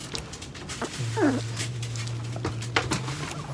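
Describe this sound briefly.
Long-haired Chihuahua moving around in a wire crate: paws scrabbling and rustling, with scattered clicks and knocks.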